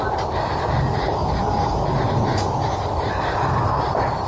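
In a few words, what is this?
ambience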